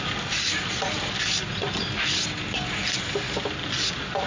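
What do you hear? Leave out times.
Knife slicing crisp green vegetable stems held in the hand, with the cut pieces dropping into a stainless steel bowl as scattered light clicks and short ringing taps, over a steady low background noise.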